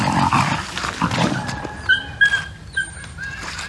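Two dogs play-fighting, with rough growling and scuffling for the first second and a half, then several short high squeaks.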